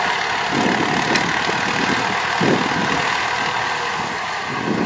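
Farm tractor's diesel engine running steadily under load while pulling a disc plough through dry soil.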